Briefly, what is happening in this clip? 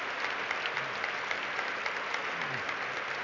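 Large audience applauding, with cheering voices in the crowd.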